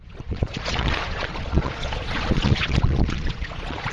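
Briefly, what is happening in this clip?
Wind buffeting the microphone over choppy lake water, with small waves slapping and splashing against a kayak hull.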